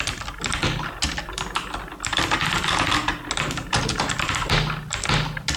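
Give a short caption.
Computer keyboard typing.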